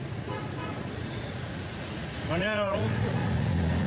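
Road traffic: a faint vehicle horn sounds briefly about half a second in, then a vehicle engine idles with a steady low hum from about halfway through.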